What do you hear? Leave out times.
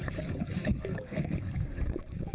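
Waterproof camera held underwater in a swimming pool: loud sloshing, gurgling water noise against the housing, with children's voices rising and falling but no words coming through.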